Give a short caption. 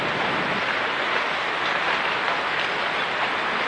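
A steady hiss, with faint rustles and snaps of chilli plants as red peppers are picked by hand.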